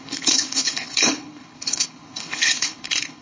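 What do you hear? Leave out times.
Hard plastic clicks and rattles from a Mega Bloks toy engine and tender being handled.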